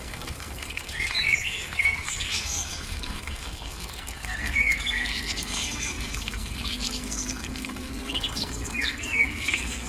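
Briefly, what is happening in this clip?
Water from a mini water pump pouring in a thin stream into a small toy pond, over a steady low hum, with birds chirping many times throughout.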